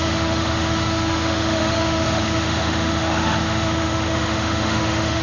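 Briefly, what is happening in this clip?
Truck-mounted water-well drilling rig running steadily while boring a well, a constant mechanical drone with a steady hum.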